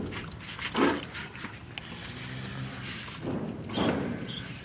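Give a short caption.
Eating grilled snails: many small clicks and taps of snail shells and toothpicks against each other and the foil tray, with chewing in between.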